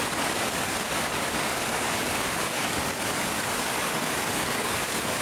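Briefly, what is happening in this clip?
Large waterfall heard from right at its base: a loud, steady rush of falling water crashing onto rocks, unbroken throughout.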